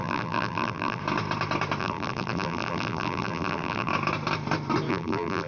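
1981 Johnson 50 hp two-cylinder two-stroke outboard motor running steadily out of the water, its rapid firing pulses even throughout.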